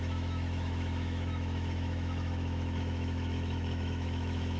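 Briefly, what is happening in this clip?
Mini excavator's diesel engine running steadily while the hydraulic drive motor turns the track to pull a new rubber track onto the sprocket.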